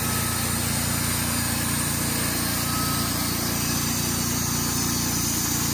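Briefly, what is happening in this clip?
Small engine running steadily.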